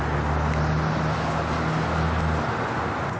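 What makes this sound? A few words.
engine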